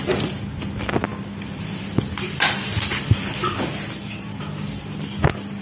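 A small hand stapler clicking shut a few times as staples are pressed through folded leaves into cardboard, with light rustling of the leaves in between; the sharpest click comes near the end.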